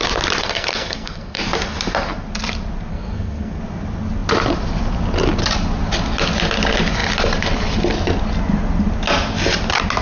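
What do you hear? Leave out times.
Hands at work on a kitchen counter.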